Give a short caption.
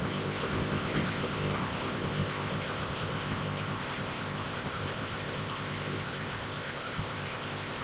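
River water rushing steadily over a rocky riffle, an even constant rush with no breaks.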